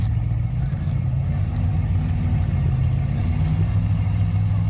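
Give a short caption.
The engine of a donk drag car on big rims.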